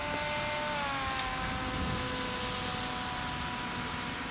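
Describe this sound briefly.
HobbyKing Super G RC autogyro's electric motor and pusher propeller whining faintly and steadily in flight overhead.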